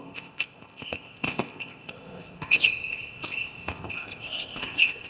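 Tennis rally on a hard court: sharp pops of racket strikes and ball bounces, the loudest a little under three seconds in, mixed with short high squeaks of sneakers on the court surface.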